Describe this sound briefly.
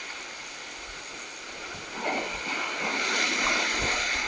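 Sea surf washing against the rocks.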